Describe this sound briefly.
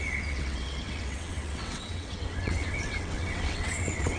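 Outdoor ambience.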